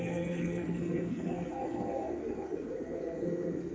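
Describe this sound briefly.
Steady running noise of diesel-engined passenger trains standing at the platform.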